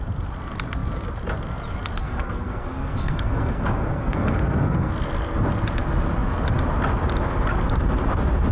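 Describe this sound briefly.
Wind rushing over the camera microphone, building steadily louder as the mountain bike picks up speed downhill on asphalt, with scattered clicks and rattles from the bike.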